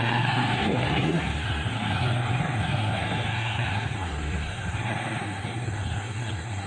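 Motorcycle engine of a sidecar tricycle running steadily as it pulls away, fading gradually as it moves off.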